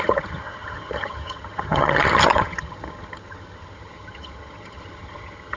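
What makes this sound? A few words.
water splash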